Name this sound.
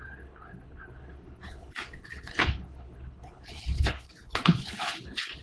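polystyrene foam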